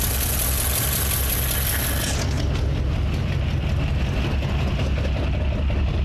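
1979 GMC truck engine idling through freshly installed Thrush glass-pack mufflers, a steady low rumble from the exhaust.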